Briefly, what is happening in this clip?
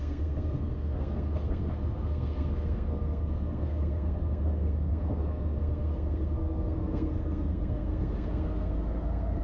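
Freight train running along the track, heard from on board.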